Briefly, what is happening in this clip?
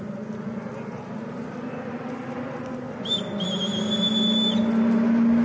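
Rally car engine approaching, growing steadily louder as its pitch slowly rises.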